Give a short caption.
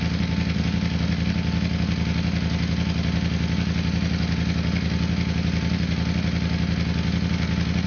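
Ducati Streetfighter V4S's V4 engine running at low revs.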